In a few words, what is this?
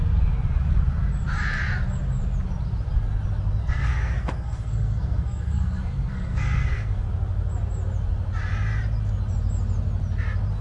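crow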